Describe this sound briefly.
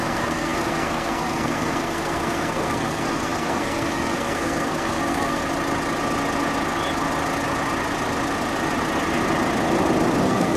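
Large car ferry's machinery running with a steady low engine hum and faint steady tones as the ship berths.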